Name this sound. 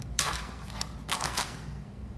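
dog paws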